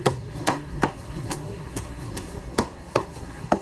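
A knife striking a large fish on a thick wooden chopping block: sharp knocks about two a second, unevenly spaced, as the fish is cleaned.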